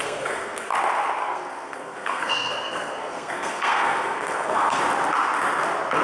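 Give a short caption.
Table tennis balls being struck by paddles and bouncing on the table during a multiball feeding drill: a steady run of sharp, hollow clicks, one ball after another.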